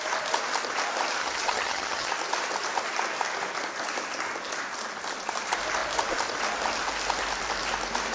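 Audience applauding: many people clapping at once in an auditorium.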